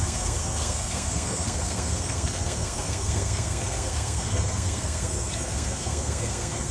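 Garden water fountain trickling and splashing steadily, over a steady low rumble.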